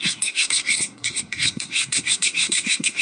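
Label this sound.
knife sharpening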